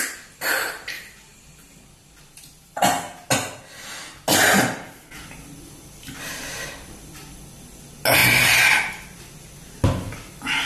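A man coughing and clearing his throat in a series of short bursts after sipping strong homemade beetroot wine; the loudest bursts come about four and a half and eight and a half seconds in.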